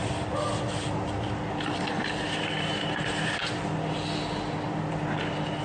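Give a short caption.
Origami paper rustling and crackling as it is folded and creased by hand, with scraping as the fingers run along the folds.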